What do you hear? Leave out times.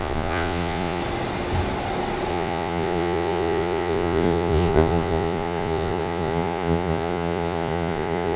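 Kintetsu 1010 series electric train running between stations. A motor whine rises slowly in pitch as the train gathers speed, over a steady rumble of wheels on rail.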